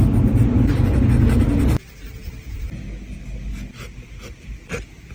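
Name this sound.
pencil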